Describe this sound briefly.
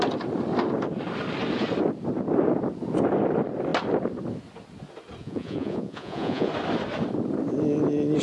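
Wind buffeting the camera microphone.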